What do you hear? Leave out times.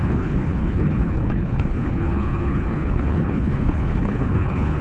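Yamaha R1M's crossplane inline-four with an SC Project exhaust running at road speed, its pitch climbing and falling slowly as the throttle changes, over heavy wind and road noise.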